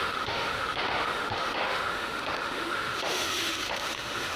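Footsteps crunching through dry grass, leaves and brush: irregular crackles and snaps, roughly every half second.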